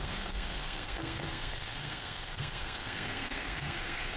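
Chicken liver curry sizzling and simmering in a pan on the stove, a steady hiss, with a couple of faint knocks from the spatula.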